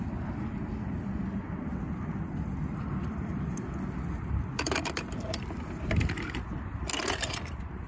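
Steady low rumble of open-air parking-lot ambience, with a few short clusters of sharp clicks and clinks a little past halfway and again near the end, like hard items being handled.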